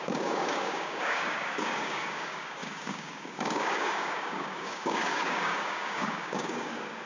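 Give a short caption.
Tennis ball struck by rackets in a rally: about five sharp hits.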